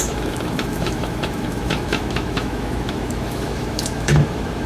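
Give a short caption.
Wet cornbread dressing mixture sliding and plopping out of a stainless steel mixing bowl into an enamel roasting pan.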